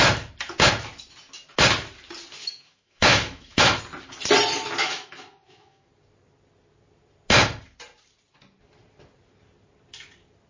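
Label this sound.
air pistol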